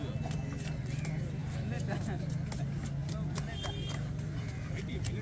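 A knife scraping and cutting a large fish on a stone block, heard as a run of short sharp scratchy clicks. Under it are a steady low engine hum and background voices.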